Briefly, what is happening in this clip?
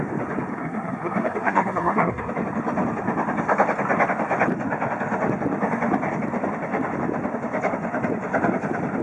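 Steam locomotive hauling a train of coaches along the line, working steadily: a continuous rough mix of exhaust and the rumble of the train.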